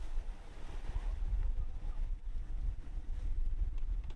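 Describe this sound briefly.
Boat's outboard motor revved up several times, its pitch rising and holding, over a steady low rumble.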